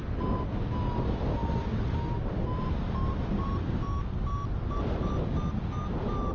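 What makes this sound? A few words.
variometer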